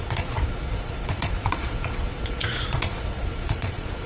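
Computer mouse clicking: a handful of short, sharp clicks, several in quick pairs, as steel columns are picked one by one in a CAD model.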